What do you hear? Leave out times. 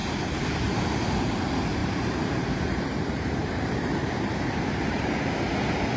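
Ocean surf breaking and washing up a sandy beach, swelling in two long surges with a quieter lull between.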